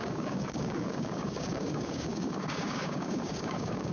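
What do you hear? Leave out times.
Storm-force wind buffeting the microphone: a loud, steady rushing that surges in gusts.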